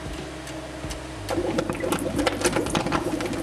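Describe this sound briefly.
Underwater stick (shielded metal arc) welding.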